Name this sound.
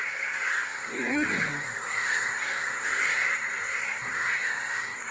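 crow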